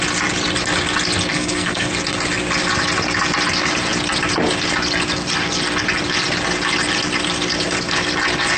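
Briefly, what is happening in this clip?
Pet water fountain running: water trickling and dripping steadily over a low, steady pump hum.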